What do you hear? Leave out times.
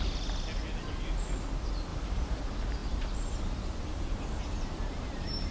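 Outdoor ambience.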